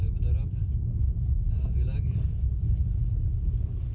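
Steady low rumble of a car driving slowly on a narrow road, heard from inside the cabin, with quiet voices talking briefly.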